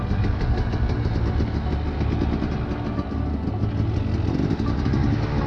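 Husqvarna TE 250 enduro motorcycle engine revving up and down under load, heard from a camera mounted on the bike.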